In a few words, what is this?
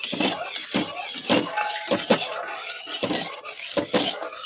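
spatula in pan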